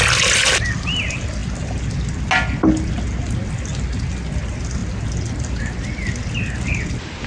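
Water poured from a jug splashing onto raw meat chunks in a metal bowl, cutting off abruptly about half a second in. Then two sharp knocks a third of a second apart about two and a half seconds in, and a few short chirps over quiet background.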